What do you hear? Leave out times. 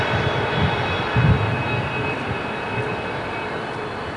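Intermodal freight train's loaded container wagons rolling away on the rails.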